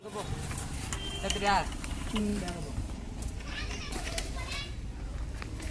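People's voices talking, with a brief total cut-out in the sound just after the start.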